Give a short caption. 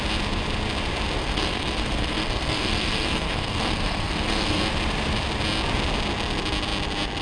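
Electric motor and propeller of an RC Stryker flying wing, heard from a camera on the plane.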